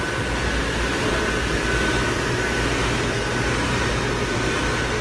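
Steady hum and hiss of the small electric blower fans keeping the airblown Christmas inflatables inflated, with a low hum underneath and a faint thin high whine that comes and goes.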